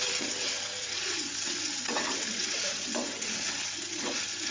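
Sausage pieces sizzling in a frying pan while a metal spatula stirs them, with two sharp clicks of the spatula against the pan about two and three seconds in.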